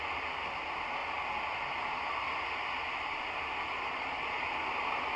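A steady hiss of static, like an untuned radio, with no change in level.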